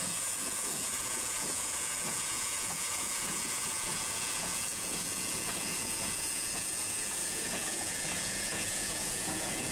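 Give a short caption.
LNER J27 steam locomotive 65894 hissing loudly with escaping steam.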